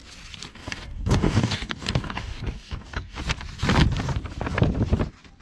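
Wind buffeting the microphone in irregular gusts, with the strongest surges about a second and a half and four seconds in.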